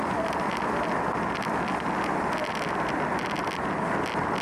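Steady wind buffeting and road noise on a moving bicycle's camera, with motor traffic running alongside and scattered light clicks and rattles.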